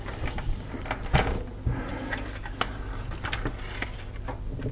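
Scattered light knocks, clicks and scrapes as a Sharp VZ-3000 vertical record player is turned round on a wooden workbench, the loudest knock about one and a half seconds in.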